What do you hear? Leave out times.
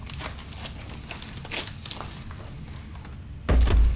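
Large Lego brick-built sections being handled on a table.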